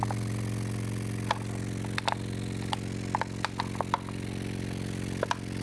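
Subwoofer sounding a steady low hum while cornstarch-and-water liquid (oobleck) is poured onto a plate on its cone. Scattered sharp clicks and small splats come as the liquid lands and spatters on the vibrating cone.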